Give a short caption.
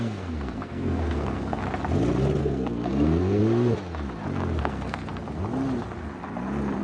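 Flat-six engine of a RUF StudioTorino RK Spyder, a tuned Porsche Boxster, revved repeatedly while standing still. About eight quick blips climb and fall back to a steady idle.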